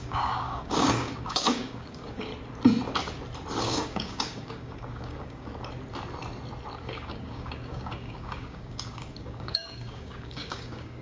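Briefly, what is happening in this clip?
Mukbang eating sounds: chopsticks clicking and scraping against a ceramic bowl as oily wide noodles are stirred and lifted, with wet chewing and slurping coming in irregular bursts.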